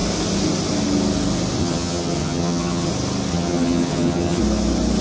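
Steady machine hum with an even hiss, like a running fan.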